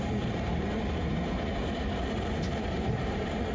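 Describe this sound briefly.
Steady, loud rumbling noise, heaviest in the deep bass, with no distinct knocks or tones standing out.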